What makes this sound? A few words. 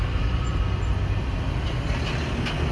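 traffic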